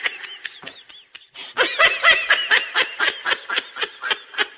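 A person laughing in a quick run of short, pitched ha-ha bursts, about five a second, loudest in the second half.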